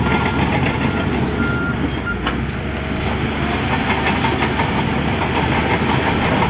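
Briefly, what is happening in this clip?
Diesel engines of heavy earthmoving machines running.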